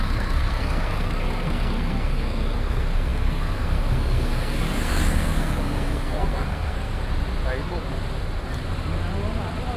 桃園區延平路, Taoyuan City - Southeast Asia Shop Street
Walking in the street, Southeast Asia Shop Street, Binaural recordings, Sony PCM D100+ Soundman OKM II
Taoyuan District, Taoyuan City, Taiwan